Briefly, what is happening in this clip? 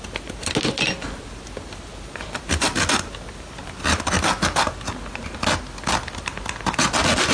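Saw-toothed knife blade rasping back and forth through a thin twig, in several short bursts of quick sawing strokes.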